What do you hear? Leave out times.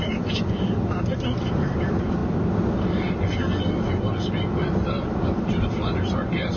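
Steady tyre and road noise inside the cabin of a 2011 VW Tiguan SEL on 18-inch wheels with 50-series tyres, cruising at highway speed. A voice talks faintly underneath the noise.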